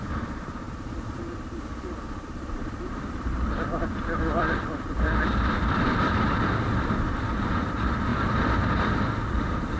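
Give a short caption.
Suzuki DR650's single-cylinder engine running steadily as the motorcycle rides a gravel track, heard from a camera mounted on the bike, with wind and road noise.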